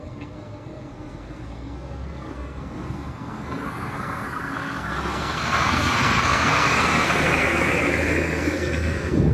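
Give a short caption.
SDLG wheel loader's diesel engine working as it tips coke into a dump truck.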